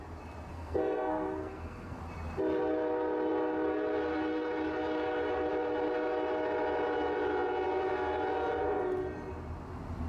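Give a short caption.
Nathan K5LA air horn on an approaching EMD SD40T-2 locomotive sounding the grade-crossing signal: long, long, short, long.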